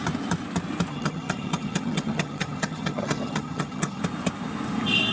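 Quick, even slaps and taps, about four a second, as bhatura dough balls are pressed and flattened by hand on a large steel platter, over a steady low rumble.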